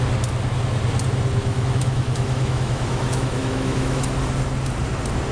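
GE U23CA diesel-electric locomotives passing slowly at close range, their V12 diesel engines making a loud, steady low drone. A few short, sharp clicks sound over it.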